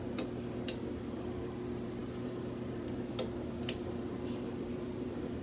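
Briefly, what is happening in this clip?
Sharp switching clicks from a home-built sequencer driving a vintage Otis elevator floor indicator as it steps its lamps from floor to floor.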